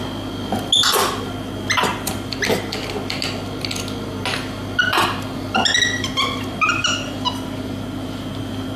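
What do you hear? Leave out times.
A monkey's short, squeaky calls, some in quick falling runs, scattered among irregular sharp clicks and knocks, over a steady low hum.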